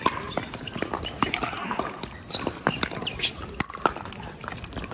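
Pickleball paddles hitting a plastic ball, a series of sharp pops at uneven spacing, with footsteps and the odd shoe squeak on the hard court.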